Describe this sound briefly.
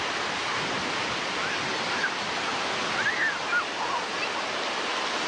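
Ocean surf breaking and washing through the shallows as a steady rush.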